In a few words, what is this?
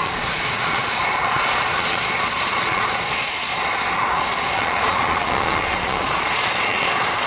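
jet engine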